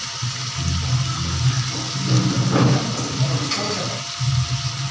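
Julienned potato, carrot and onion tipped from a steel strainer into hot oil in a nonstick pan, sizzling steadily, with a low hum underneath.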